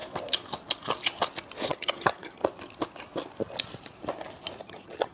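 A person chewing a mouthful of stir-fried velvet antler mushrooms with rice: a quiet, irregular run of small crunches and wet mouth clicks, several a second.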